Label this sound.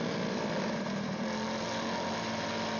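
mini bike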